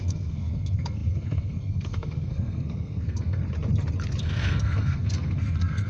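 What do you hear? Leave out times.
Car cabin road noise from driving on a gravel road: a steady low rumble with scattered small ticks.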